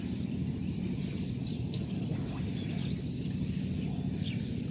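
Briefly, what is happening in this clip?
Steady low outdoor rumble, with faint small splashes and drips of water as a wet gill net is worked by hand in shallow water.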